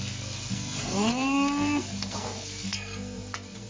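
Garlic, onion and chive sizzling in hot coconut oil in a pot while a long metal spoon stirs them. About half a second in, a voice rises into a held note for about a second. Later the spoon clicks twice against the pot.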